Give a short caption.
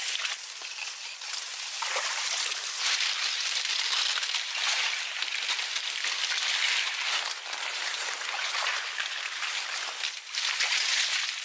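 A person wading through a swamp: continuous splashing and rustling, full of small knocks and clicks, that rises and falls without a break.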